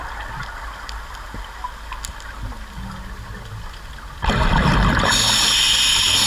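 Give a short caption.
Scuba diver breathing through a regulator underwater.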